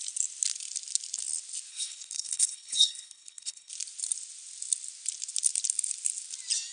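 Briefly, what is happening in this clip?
Hand work on an ATV's drive-clutch cover: irregular small clicks, scrapes and rattles of screws, a hand tool and the cover being loosened and lifted off, with a few short high squeaks.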